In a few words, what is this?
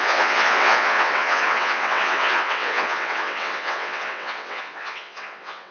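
applause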